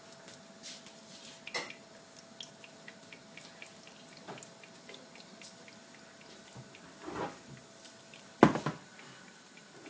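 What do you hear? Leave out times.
Scattered clinks and knocks of a stainless-steel mesh strainer handled over a bowl.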